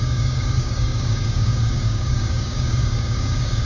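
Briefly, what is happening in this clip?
Forced-air oil burner firing a tilting-hearth furnace, running steadily.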